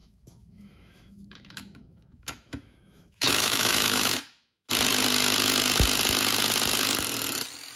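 Power impact wrench hammering in two loud bursts, one of about a second and one of about three seconds, spinning off the clutch lock nut of a Honda ATC90 engine with a special clutch-nut tool. A few light clicks and knocks of tool handling come first.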